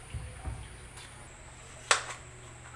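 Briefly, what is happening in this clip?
Kitchen knife slicing tomato on a plastic cutting board: a handful of scattered taps of the blade on the board.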